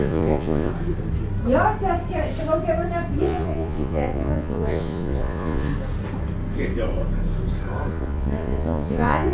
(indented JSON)
{
  "title": "wien x - bierbeisl",
  "date": "2015-02-15 21:56:00",
  "description": "bierbeisl, wielandgasse 14, 1100 wien",
  "latitude": "48.18",
  "longitude": "16.38",
  "altitude": "213",
  "timezone": "Europe/Vienna"
}